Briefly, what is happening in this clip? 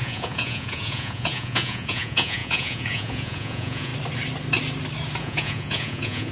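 Metal spatula scraping and clicking irregularly against a wok as fried rice (nasi goreng) is tossed and stir-fried, over a steady sizzle.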